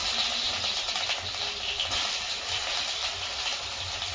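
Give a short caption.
Sliced onions frying in hot oil in an aluminium kadai.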